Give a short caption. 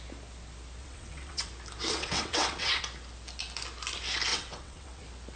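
Close-miked eating of boiled blue crab: shells cracked by hand and meat sucked and chewed. It comes as several bursts of crunching, cracking and wet smacking with quiet gaps between.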